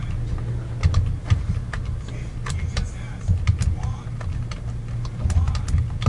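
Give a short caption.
Typing on a computer keyboard: irregular runs of quick key clicks over a steady low hum.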